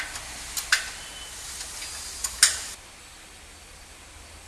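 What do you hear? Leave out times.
A few sharp metallic clinks of a combination spanner on the upper control arm bolt of a Toyota Fortuner's front suspension as the bolt is tightened, over a low steady hum.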